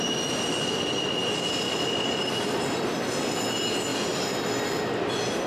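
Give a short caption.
Double-stack intermodal freight cars rolling across a stone-arch viaduct: a steady rumble of wheels on rail with high wheel squeal at several pitches and a few clicks.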